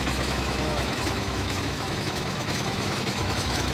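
Engine of a well-drilling rig running steadily, with a fast rhythmic low-pitched chug.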